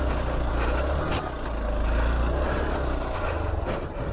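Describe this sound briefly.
Hero XPulse 200 4V's single-cylinder engine running under load while the motorcycle rides up a rough off-road track. The engine note rises and falls with the throttle, over frequent knocks and rattles from the bike on the uneven ground.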